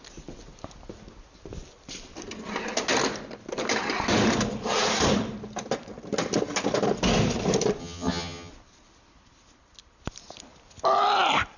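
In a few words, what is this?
tools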